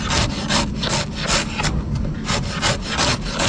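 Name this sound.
knife sharpening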